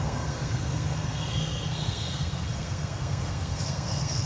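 Steady low rumble, with a bird chirping a quick run of high notes near the end.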